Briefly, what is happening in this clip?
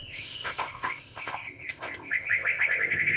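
White-rumped shama (murai batu) singing.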